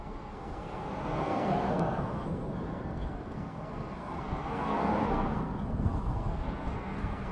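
Road traffic going by, three swells of tyre and engine noise that rise and fade, over a steady low rumble of wind on the microphone.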